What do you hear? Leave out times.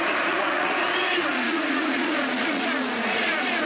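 IndyCars' twin-turbo V6 engines at race speed, several cars passing one after another, each engine note falling in pitch as it goes by, over a continuous blend of engine noise from the rest of the field.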